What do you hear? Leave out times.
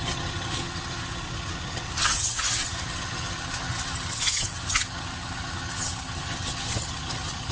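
Car engine idling steadily, with a few brief metallic rattles and clinks of the Thule König XG-12 Pro steel snow chain being handled.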